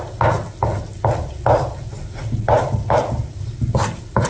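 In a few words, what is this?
knocking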